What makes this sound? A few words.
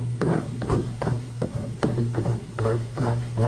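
palette knife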